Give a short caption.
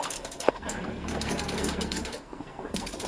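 Homemade reciprocating water-displacement gravity engine running, driven by electric trolling motors.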